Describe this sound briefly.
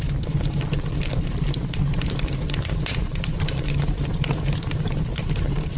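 Open fire burning: a steady low rumble of flames with frequent sharp pops and crackles scattered throughout.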